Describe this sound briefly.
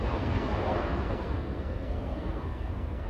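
Boeing 737-900's CFM56-7B turbofans at takeoff thrust during the takeoff roll and climb-out.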